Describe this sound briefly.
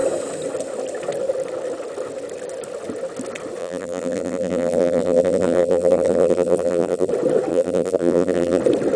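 Muffled underwater water noise picked up through a camera's underwater housing.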